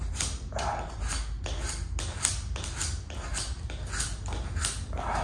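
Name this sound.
knife whittling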